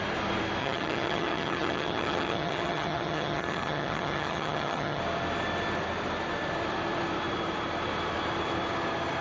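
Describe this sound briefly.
Loader-mounted snow blower running at full working speed, its impeller throwing snow up the chute into a dump trailer: a loud, steady rushing noise with faint, steady whining tones, like a jet engine.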